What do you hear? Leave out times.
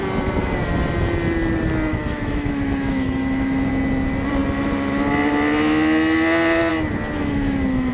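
BMW S1000RR's inline-four engine heard from a camera on the bike at speed.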